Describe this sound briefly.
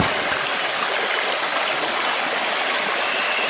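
Steady rush of river water flowing.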